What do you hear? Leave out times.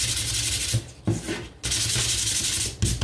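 Hand sanding thin stained wooden strips with sandpaper to smooth the dried stain.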